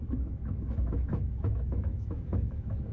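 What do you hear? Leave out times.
Electric local train running along the track, heard from inside the passenger car.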